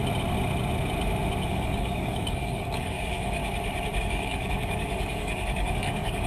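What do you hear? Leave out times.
Steady rumble of wind and tyre-on-asphalt noise picked up by a camera mounted on a moving bicycle, with a faint steady hum over it.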